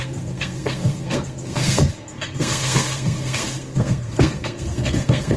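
Handling noises as a cardboard shipping box is fetched and handled: scattered knocks and clicks, with two short scraping rustles about one and a half and two and a half seconds in and a sharper knock near the end, over a steady low hum.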